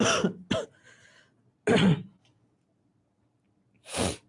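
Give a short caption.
A man coughing.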